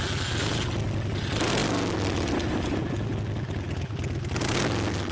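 An engine running steadily with a deep, even rumble that fades out at the very end.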